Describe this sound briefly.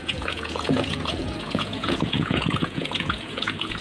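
Cooked toor dal and ridge gourd being mashed with a wooden dal masher in a pressure cooker.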